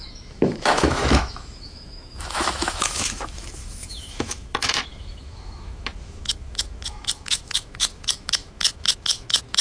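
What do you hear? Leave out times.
Coloured pencil scratching on paper. First come a few separate knocks and scrapes.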